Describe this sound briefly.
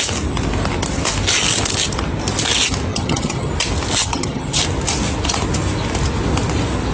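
Small watermelon being broken open by hand: the rind cracking and the crisp, juicy flesh crunching and tearing apart in a run of sharp, irregular cracks.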